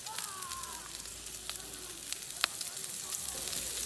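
Thick bone-in steak searing on a hot ridged grill plate, its fat sizzling steadily, with a sharp pop about two and a half seconds in.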